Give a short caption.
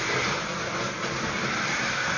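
Scalextric slot cars running laps: a steady whirr of their small electric motors and the rattle of the cars on the plastic track, with a whine that rises and falls as they speed up and slow down.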